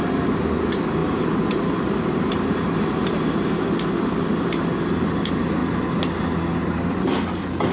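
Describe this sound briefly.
Heavy diesel engines of an excavator and a tipper lorry running steadily.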